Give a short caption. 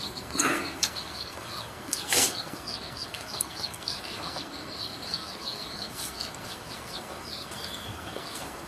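A few sharp clinks and knocks against steel plates as rice is eaten by hand, about four of them standing out, over a continuous fast high chirping in the background.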